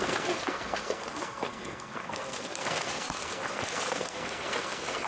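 Footsteps crashing through dry fallen leaves and brush, with dense crackling and rustling of twigs and branches.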